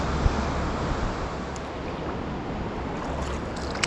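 Sea kayak paddling on calm sea: steady water wash around the hull and paddle, with a sharper splash about four seconds in as the blade dips into the water.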